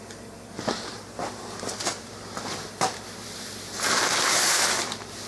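Rustle of a deflated airblown inflatable's thin fabric being grabbed and handled, a burst of about a second near the end, after a few scattered knocks.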